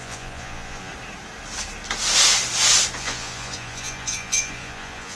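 A large sheet of calligraphy paper being shifted on the table: two short rustling swishes close together, about two seconds in. A few light clicks and clinks follow, over a steady low hum.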